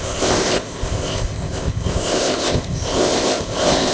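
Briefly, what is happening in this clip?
Tyres of an RC rock crawler scrabbling and slipping on loose dirt and grit as it drives a steep slope, a rough scraping crunch in uneven bursts with short quieter gaps between them.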